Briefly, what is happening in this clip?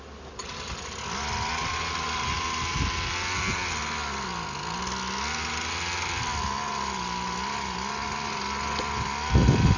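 Honeybees buzzing around an open hive, one flying close to the microphone so that its hum wavers up and down in pitch.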